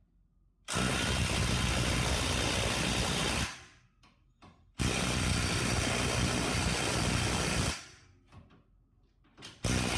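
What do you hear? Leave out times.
Makita DTW285 18V brushless half-inch cordless impact wrench, on its highest speed mode, hammering three lubed nuts down tight one after another.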